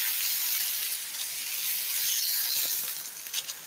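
Chicken kebabs sizzling faintly on a hot griddle pan. The sizzle swells briefly about halfway through, then fades, with a few light clicks near the end.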